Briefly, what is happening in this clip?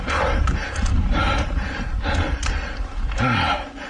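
A mountain bike racer breathing hard under full race effort.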